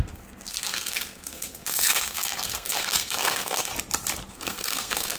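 Foil wrapper of a Yu-Gi-Oh! booster pack crinkling and tearing as it is opened, a dense crackle of many small strokes starting about half a second in, loudest in the middle. A soft thump comes just before it.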